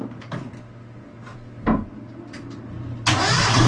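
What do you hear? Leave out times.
A few clicks and knocks.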